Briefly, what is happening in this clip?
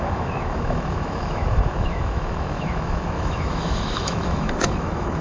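Outdoor ambience aboard a small fishing skiff.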